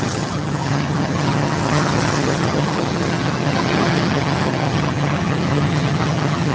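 Low, steady drone of a passing bulk-carrier lake freighter's engine, under a constant rush of wind on the microphone and choppy water splashing.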